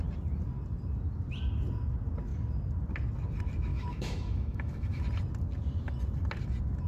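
Knife cutting raw lamb on a wooden cutting board, the blade knocking sharply on the board twice with a few fainter taps, over a low steady rumble. A bird chirps briefly about a second in.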